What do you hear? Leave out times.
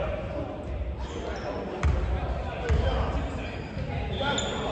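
A basketball bouncing repeatedly on a wooden gym floor, mixed with players' and the referee's voices, all echoing in a large indoor sports hall.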